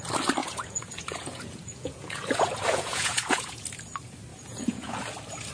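Splashing and sloshing of shallow water, in a few irregular bursts, as the water is stirred by movement through it.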